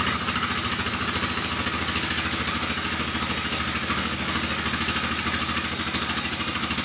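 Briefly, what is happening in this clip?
Stationary band sawmill running steadily while its blade rips lengthwise through a large albasia (sengon) log: an even, continuous mechanical drone with a hiss of cutting over it.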